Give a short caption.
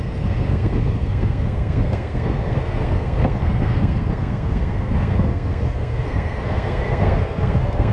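Wind buffeting a microphone held out of a moving passenger train's coach, over the steady rumble of the coaches running on the track.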